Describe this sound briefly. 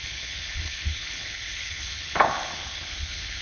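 A steady hiss, strongest in the high range.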